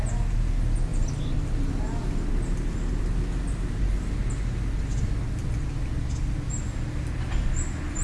Glendale Ln, Beaufort, SC, USA - Neighborhood Ambiance
A recording taken on the doorstep of a house. Many birds are heard throughout the recording. A neighbor's dog begins to bark at 05:30. Human activity is heard throughout the neighborhood, including vehicles and people talking.
[Tascam DR-100mkiii & Primo EM-272 omni mics]